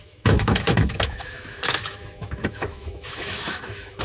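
A freshly caught red sea bream dropped onto the boat's deck and flapping there: a sudden knock, then a quick run of sharp slaps and clicks, another slap a little later and more flapping near the end.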